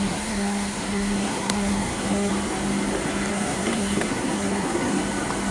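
ICF Medha electric multiple unit train at the platform, its electrics giving a steady low hum with a slight regular pulsing over a hiss of background noise.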